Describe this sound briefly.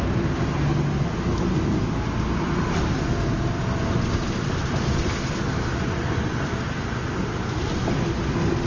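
Interior of a 2010 NABI 40-SFW transit bus cruising on a highway: the rear-mounted Cummins ISL9 diesel engine's steady drone under constant road noise, with a few sharp clicks from the cabin.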